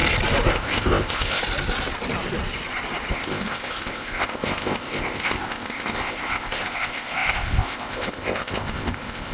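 Dog sled moving over packed snow, its runners scraping steadily, with wind rumbling on the microphone.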